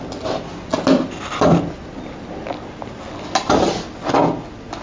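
Sharp knocks and clatter of a thin plywood plank pattern being handled and tapped against a wooden boat stem and its clamps: a pair about a second in, then a quick cluster about three and a half to four and a half seconds in.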